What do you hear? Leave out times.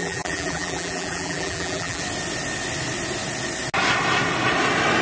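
F-16 fighter's jet engine running on the ground: a steady high whine over a broad hiss.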